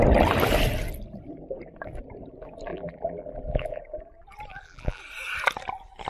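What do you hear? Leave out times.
A person jumping into a cenote pool.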